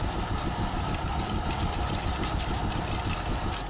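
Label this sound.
mechanical rattle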